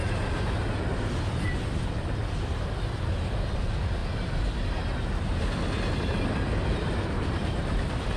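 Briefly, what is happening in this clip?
Freight train rolling past, the steady rumble and clatter of its cars on the rails.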